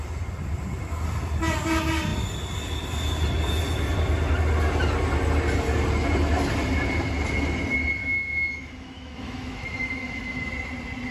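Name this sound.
freight train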